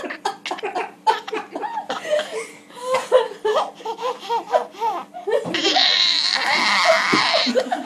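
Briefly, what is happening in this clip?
A baby laughing in repeated short bursts of giggles.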